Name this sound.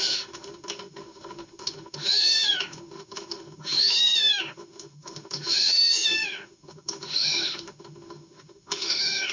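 kitten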